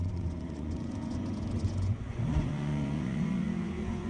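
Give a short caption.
Opel Manta GSi's 2.0-litre four-cylinder engine heard from inside the cabin at full throttle on a race track.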